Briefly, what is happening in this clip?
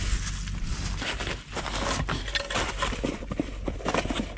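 Handling noises inside a tent: rustling and a run of short clicks and knocks as a backpack is rummaged and a portable cassette gas stove is lifted out of its cardboard box, with the tent fabric flapping in a strong wind.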